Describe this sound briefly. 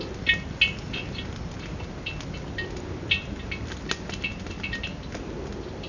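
Wet, slippery handling of skinned water snakes in a woven bamboo basket: soft rustling and scattered light clicks as the bodies are lifted and moved. Short high chirps repeat in clusters in the background.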